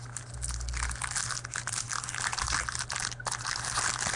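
Wrapper of a pack of baseball cards being torn open and crinkled. It is a dense, irregular crackle that starts about half a second in and grows louder.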